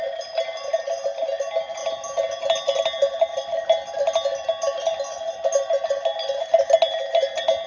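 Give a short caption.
Many sheep bells on a grazing flock clanking and jangling continuously, overlapping into a steady ringing.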